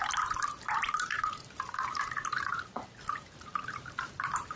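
Filtered water dripping from a bottle-top water filter into a glass of water, in quick, irregular drops.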